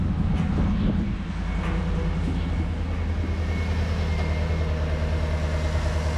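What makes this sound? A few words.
car engine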